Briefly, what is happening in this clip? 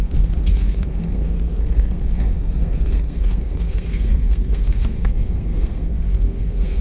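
Cabin rumble of an Airbus A320-family jet rolling out on the runway just after touchdown, ground spoilers up: a steady low rumble of wheels and engines that slowly eases as the aircraft slows.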